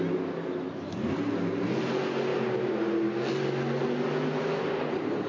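Monster truck's supercharged big-block V8 revving hard, its pitch rising and falling as the truck spins on dirt and then accelerates up a ramp into a jump near the end.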